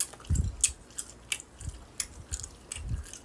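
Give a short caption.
A person chewing a fresh piece of gum close to the microphone: irregular wet smacking and clicking mouth sounds, with a few low thumps.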